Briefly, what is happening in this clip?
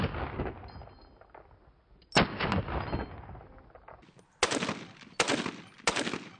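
About ten shots from a NEMO AR-10 semi-automatic .308 rifle.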